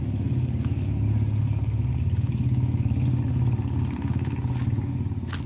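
A motor vehicle's engine running nearby, a steady low hum that grows louder over the first few seconds and then eases off, as a vehicle passing by would.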